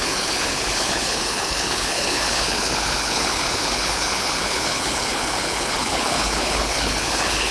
Fontanna Wielka w Park Ogrod Saski, Warszawa